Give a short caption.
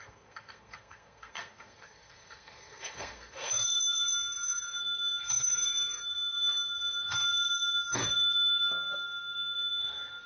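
Westerstrand cartel wall clock ticking steadily.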